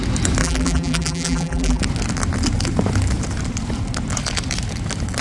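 Sulphur-crested cockatoos feeding right at the microphone: a dense, irregular crackle of small clicks and crunches from beaks working food and claws and feathers shifting close by, over a low rumble.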